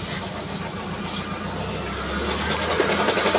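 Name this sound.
car engine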